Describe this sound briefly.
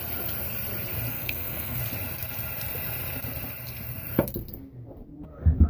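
Bathroom sink tap running.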